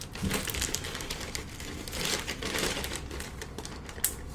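Packaging crinkling and rustling as it is handled, with irregular faint crackles.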